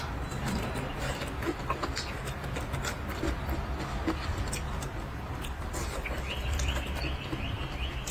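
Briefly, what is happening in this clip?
Wooden chopsticks clicking and scraping against a ceramic bowl, with chewing and mouth sounds in between, at irregular intervals over a steady low hum.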